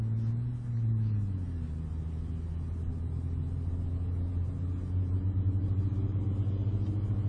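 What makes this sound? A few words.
engine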